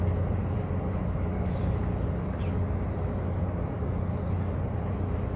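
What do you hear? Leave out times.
Steady low engine drone with a deep hum that does not rise or fall.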